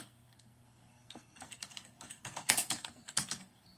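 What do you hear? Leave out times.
Typing on a curved ergonomic computer keyboard.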